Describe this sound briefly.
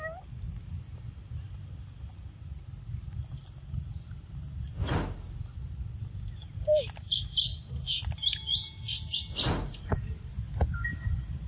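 Steady high-pitched insect chorus of several overlapping tones, over a low rumble.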